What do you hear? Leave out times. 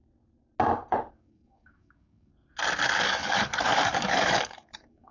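Rustling and handling noise with scattered knocks and thumps.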